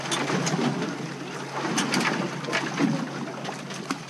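Open-sea noise aboard a boat: a steady rush of wind and water sloshing against the hull and the cage, with a few short sharp knocks or splashes.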